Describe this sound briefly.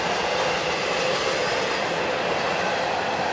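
Freight train cars, a tank car at the rear, rolling across a railroad bridge with a steady rumble and rattle of wheels on the rails.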